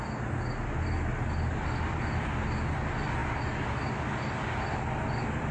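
Garage room tone: a steady low hum and hiss, with a faint high chirp repeating evenly about twice a second. The sound cuts out for an instant just after the start.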